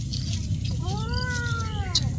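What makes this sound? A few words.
cat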